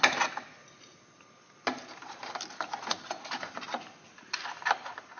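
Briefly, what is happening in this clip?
A hand tool clicking and scraping against a plastic protective cover and the metal of a car's rear suspension knuckle: many small irregular clicks.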